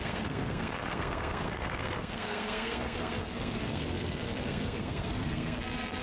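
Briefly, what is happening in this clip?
Hexacopter's electric motors and propellers humming steadily overhead.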